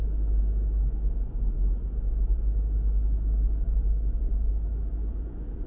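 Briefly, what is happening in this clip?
Car driving on a city road: a steady low rumble of engine and tyre noise.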